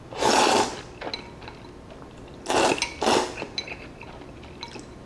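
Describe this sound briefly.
Hot udon noodles slurped from a bowl: several noisy slurps.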